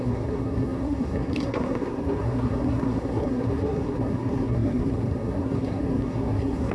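Steady low background hum, with a faint click early in and a single sharp click near the end as parts of a disassembled cordless impact driver's motor are handled.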